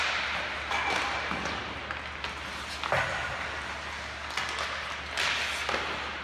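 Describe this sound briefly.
Ice hockey pucks being shot and struck.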